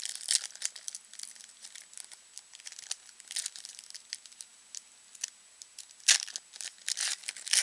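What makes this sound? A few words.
card pack wrapper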